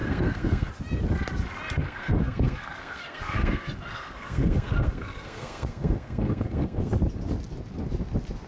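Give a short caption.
Strong, gusty wind buffeting the microphone in a sleet and snow storm, with irregular low rumbling blasts throughout.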